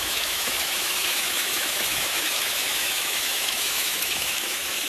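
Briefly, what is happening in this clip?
A few footsteps.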